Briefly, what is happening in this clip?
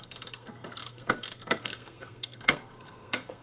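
Ratchet wrench with an 8mm socket clicking in short, irregular runs as it unthreads the connecting rod cap screws of a small engine.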